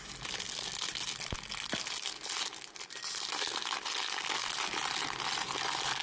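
Foil-lined wrapper of a 1991 Topps baseball card pack crinkling and tearing as it is pulled open by hand, the crackle growing busier and louder in the second half. A single sharp knock a little under one and a half seconds in.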